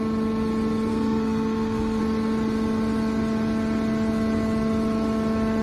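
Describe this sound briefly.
Hydraulic power unit of a scrap metal baler running with a steady pitched hum while its cylinder swings the baler's top lid down.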